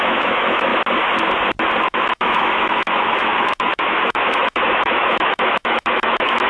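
Steady hiss from a nest camera's audio feed, broken every so often by brief dropouts where the sound cuts out for an instant.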